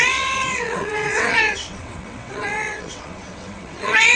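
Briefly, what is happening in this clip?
Domestic cats meowing for food.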